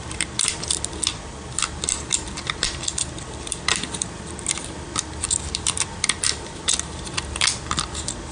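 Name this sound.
lock pick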